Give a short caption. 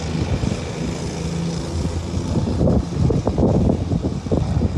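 Road traffic: a steady low engine hum.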